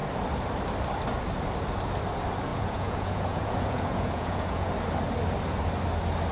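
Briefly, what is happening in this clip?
Light rain falling steadily on trees, shrubs and lawn, an even patter-free hiss.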